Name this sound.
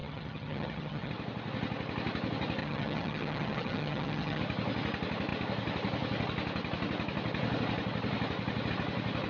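sawmill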